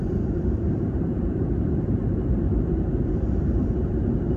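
Airliner cabin noise at cruise altitude: a steady, even rush of engine and airflow noise, mostly low in pitch, heard from inside the passenger cabin.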